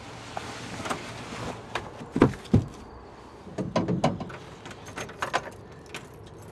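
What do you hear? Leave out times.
Clicks and rustles of a fabric van cover being unclipped and the cab being worked.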